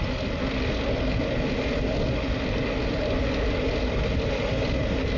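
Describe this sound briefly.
Wind rumbling on the microphone of a camera riding on a bicycle rolling along an asphalt road, a steady low noise.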